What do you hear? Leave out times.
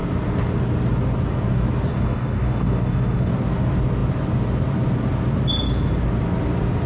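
Steady low hum over a background hiss.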